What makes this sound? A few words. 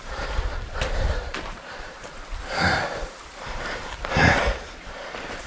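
breathing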